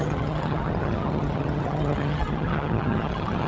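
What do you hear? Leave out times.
Busy street noise around a large group bike ride: indistinct voices of the crowd mixed with running vehicle engines and traffic.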